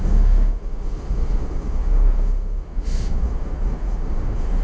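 Driving noise in an open-top Honda S660 on the move: a steady low wind rumble buffeting the microphone, mixed with road and engine noise, with a brief hiss about three seconds in.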